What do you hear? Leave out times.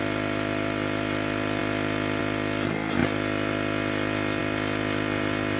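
Pressure washer running steadily, with a few brief knocks through it.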